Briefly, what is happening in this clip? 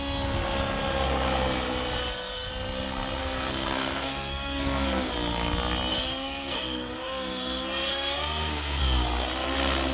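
Nitro RC helicopter (SAB Goblin Raw Nitro) in aerobatic flight: its OS 91HZ-R two-stroke glow engine and Rotortech Ultimate 700 main blades give a continuous pitched drone.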